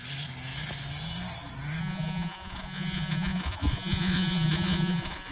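A 2022 KTM 150 SX two-stroke dirt bike accelerating across the field in four rising pulls of engine pitch, each cut short before the next. It grows louder as it comes closer, then eases off near the end.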